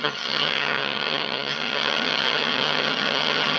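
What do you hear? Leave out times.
Static hiss from a Drake SW-4A shortwave receiver's speaker as its main tuning dial is swept between stations.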